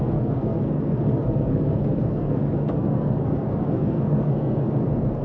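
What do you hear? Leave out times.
Vehicle engine and road noise while driving: a steady low hum.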